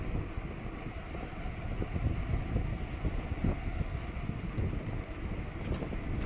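Wind buffeting the microphone of a cyclist riding along, an uneven low rumble.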